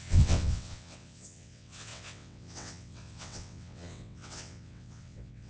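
Parrots tearing and nibbling at fresh corn-stalk leaves: scattered dry crackling and rustling clicks, with one dull thump about half a second in that is the loudest sound.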